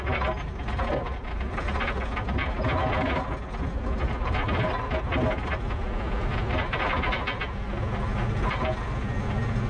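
Log truck driving slowly, its diesel engine running low and steady under constant irregular rattling and clanking from the trailer and rigging over rough ground.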